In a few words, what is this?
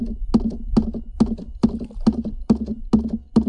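fish thumper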